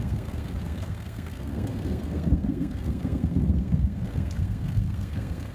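Low rolling rumble of thunder over the steady hiss of rain, the rumble swelling again in the middle.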